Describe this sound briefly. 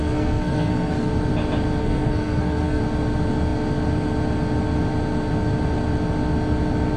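Cabin of a battery-electric city bus standing in traffic: a steady electrical hum made of several fixed tones.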